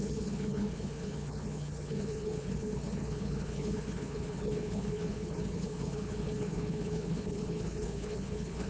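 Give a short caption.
Wood-Mizer LT10 bandsaw mill running steadily, its engine and spinning band blade working as the saw head advances slowly along a maple log.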